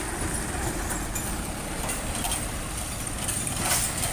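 Light box truck's engine running as it drives past on the road, a steady low rumble, with a few short clicks near the end.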